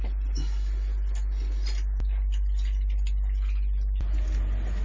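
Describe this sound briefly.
Small clinks and taps of a glass and tableware over a steady low hum.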